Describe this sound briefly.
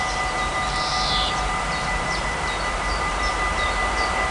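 Distant freight train hauled by DB Schenker Class 6400 diesel locomotives approaching, a faint rumble and rail hiss slowly growing louder. Small birds chirp over it, with two short trills.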